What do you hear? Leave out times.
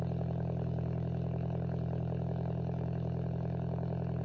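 Ford Focus SE exhaust with a resonator delete and Skunk2 Mega Power muffler (stock manifold, still catted), idling steadily.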